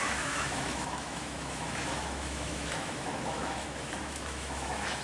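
Construction machinery running nearby: a steady low engine drone that dips briefly about halfway through.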